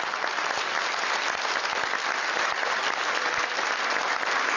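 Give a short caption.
Audience applauding, starting abruptly and holding steady as dense, even clapping.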